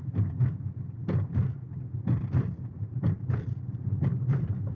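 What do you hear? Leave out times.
A car being driven: a steady low rumble of engine and tyres.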